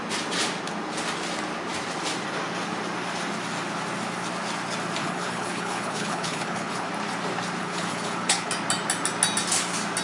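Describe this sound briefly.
Wire whisk beating tempura batter in a stainless steel bowl, over a steady kitchen hum.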